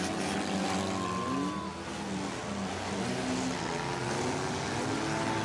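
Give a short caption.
Several compact demolition-derby cars' engines revving hard at once, their pitch sweeping up and down again and again as the cars accelerate, back up and ram each other on dirt.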